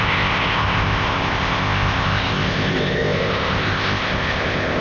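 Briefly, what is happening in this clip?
1987 Suzuki GSX-R1100's inline-four engine under way.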